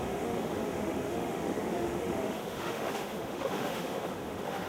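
River water running steadily over a shallow bed, with irregular splashes of a person wading through it starting about halfway in.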